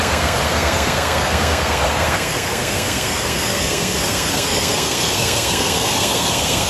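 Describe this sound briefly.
Loud creek water rushing steadily over a small waterfall.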